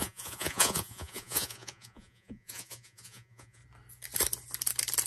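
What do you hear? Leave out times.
Foil wrapper of a Panini Hoops trading card pack being torn open and crinkled, in two loud bouts.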